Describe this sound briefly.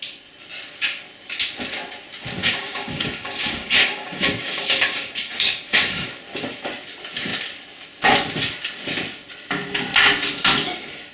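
Irregular metallic clicks, knocks and clatter from hands working the upper film reel housing of a Bauer B 8 B 35 mm cinema projector.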